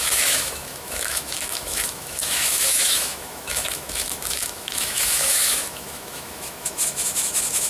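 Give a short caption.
Silicone spatula folding thick muffin batter in a glass bowl, a run of short wet scraping strokes.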